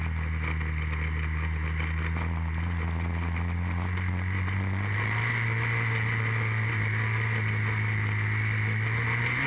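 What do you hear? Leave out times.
2008 Kawasaki 450's single-cylinder four-stroke engine running steadily while riding across sand.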